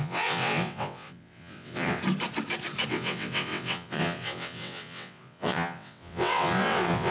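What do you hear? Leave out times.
Japanese backsaw (dozuki) cutting small wooden kumiko strips held in a wooden jig, in rapid short strokes. The sawing comes in several runs with brief pauses between them.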